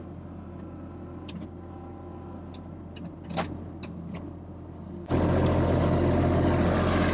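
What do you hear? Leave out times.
A vehicle's engine running steadily.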